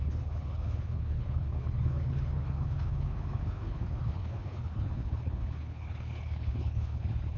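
Diesel engine of a Hyundai dump truck loaded with soil, running steadily as it drives slowly past over a dirt lot, with a deep low rumble.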